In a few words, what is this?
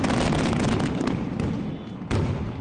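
fireworks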